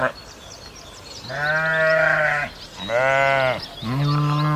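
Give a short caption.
Sheep bleating.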